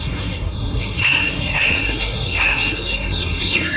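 Chick peeping: three loud, high, level-pitched peeps from about a second in, then another lower peep near the end.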